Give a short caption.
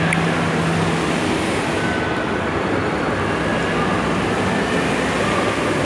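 Steady hubbub of a busy indoor shopping mall atrium.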